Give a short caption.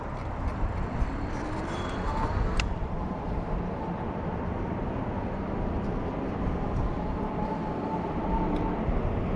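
Steady wind rush on the microphone and tyre and road noise from a bicycle being ridden.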